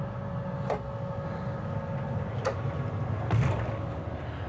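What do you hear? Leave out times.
Wooden pocket door being slid open along its track, giving a few sharp knocks and clicks.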